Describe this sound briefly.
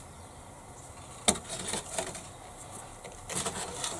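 Seed potatoes being set one by one into the cells of a black plastic module tray for chitting.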